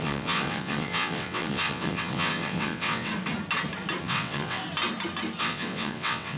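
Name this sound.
drums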